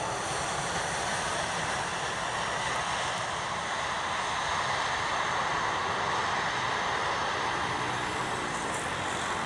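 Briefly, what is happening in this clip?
Airbus A320 jet airliner landing.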